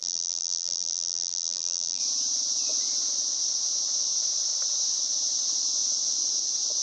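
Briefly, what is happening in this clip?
A steady chorus of insects: one continuous, high-pitched drone that holds at the same level throughout, with a few faint ticks under it.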